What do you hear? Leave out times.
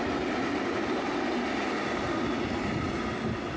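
Container freight wagons rolling past on the rails.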